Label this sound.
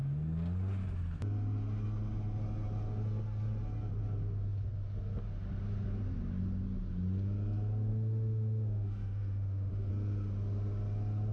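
car engine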